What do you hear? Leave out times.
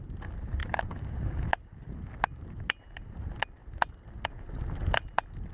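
Mountain bike rattling and clicking over a rough dirt trail, with frequent sharp knocks from the frame and chain.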